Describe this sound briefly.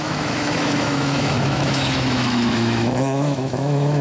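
A rally car's engine revved hard on a gravel stage, its note climbing and dropping again and again through gear changes and lifts.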